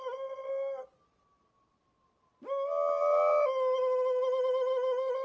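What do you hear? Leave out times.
Golden retriever howling.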